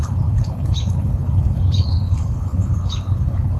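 Bird chirps: a series of short, high, downward-sweeping calls, about two a second, over a faint low background rumble.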